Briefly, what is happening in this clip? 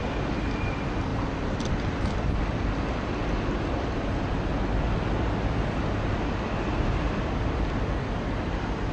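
A c2c Class 357 Electrostar electric multiple unit running slowly into the platform: a steady rumble, heaviest in the low end.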